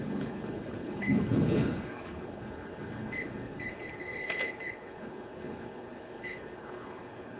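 Ricoh photocopier control-panel beeps: several short, high key-press tones as the touch screen and buttons are tapped, one held a little longer near the middle, over a steady machine hum. A louder muffled low sound comes about one and a half seconds in.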